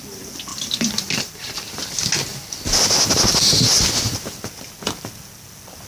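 A man drinking from a bottle: small mouth clicks and swallows, then a louder run of gulps and liquid sounds from about three to four seconds in.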